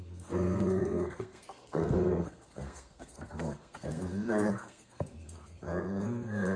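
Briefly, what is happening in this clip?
Pet dogs growling in play over plush toys: several drawn-out growls with short pauses between them.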